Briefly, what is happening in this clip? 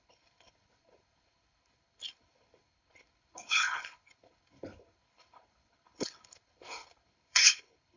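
Close-up eating sounds: chewing with wet mouth clicks and smacks, and a fork clinking against a metal pan.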